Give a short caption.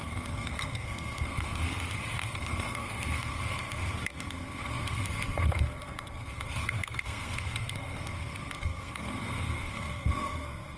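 Dirt bike engine running steadily while the bike rides over slickrock, heard from the rider's helmet.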